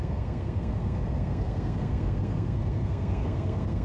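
Steady low drone of a semi truck cruising on the highway, heard from inside the cab: engine and road noise, even throughout.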